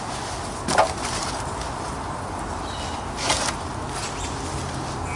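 A heavy sawn log being handled and set down on wooden pallets: a sharp wooden knock about a second in and a duller knock a few seconds later, over steady background noise.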